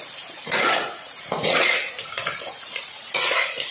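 Spatula scraping and tossing frog pieces around a steel wok while they fry, in strokes roughly once a second over a steady sizzle.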